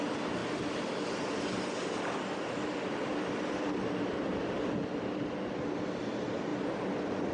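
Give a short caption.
A 500 series Shinkansen train pulling away from the station platform, its cars rolling past and gathering speed, with steady running noise from wheels and motors.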